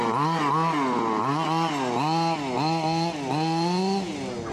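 HPI Baja 5SC 1/5-scale RC truck's two-stroke gas engine revving up and down over and over as the throttle is worked, with a brief drop in revs partway through.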